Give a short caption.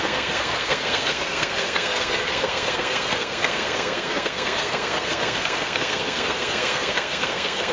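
Open-top hopper cars of a CSX coke train rolling past close by, a steady noise of steel wheels running on the rails that holds unchanged.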